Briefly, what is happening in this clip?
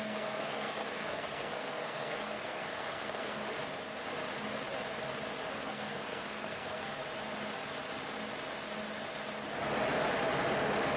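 Ring spinning frames in a textile mill running: a steady, loud machine din with a high hiss over a mid-pitched hum.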